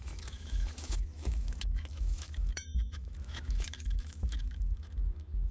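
Crunching and crackling of dry twigs and loose stones being handled and stepped on, with one sharp ringing metallic clink about two and a half seconds in, as of the old iron railway chair screw knocking against metal or stone.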